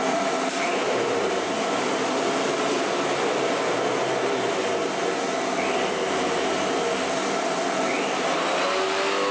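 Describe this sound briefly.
Vacuum cleaner running steadily.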